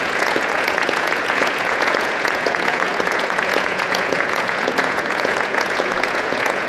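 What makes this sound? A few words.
applause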